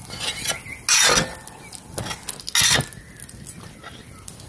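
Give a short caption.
Metal spatula scraping fried buns off an oiled saj griddle.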